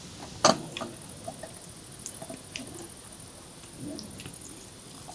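A brass samovar is set down on a wooden table with one sharp knock about a second in, followed by light clicks and clinks of brass cups. Near the end there is a faint trickle of tea being poured into a cup.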